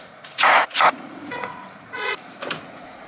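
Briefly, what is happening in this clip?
Kitchen prep sounds: a few sharp knife chops on a wooden chopping board, a metal spoon clinking and scraping in a stainless steel mixing bowl.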